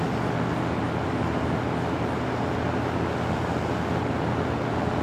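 Circa-1978 Lasko-built Western Auto Citation wide-blade box fan running steadily: an even rush of air from the blades over a low motor hum.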